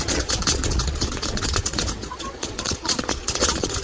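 Wood campfire crackling: rapid, irregular snaps and pops, over a low rumble of wind on the microphone.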